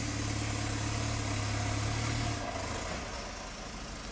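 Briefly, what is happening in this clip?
Off-road vehicle's engine working at low speed, revving up and easing off again and again as the throttle is worked.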